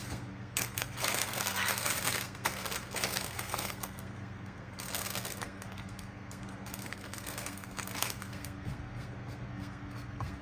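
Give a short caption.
Clear plastic bag crinkling in irregular bursts as hands press and shift it.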